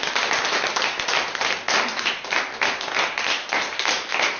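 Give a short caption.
Many hands clapping in a dense, irregular patter, like a crowd applauding, with faint voices now and then.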